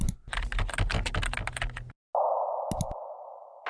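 Computer keyboard typing: a fast run of key clicks lasting about a second and a half. After it comes a steady hiss with a couple of sharp clicks, and a whoosh near the end.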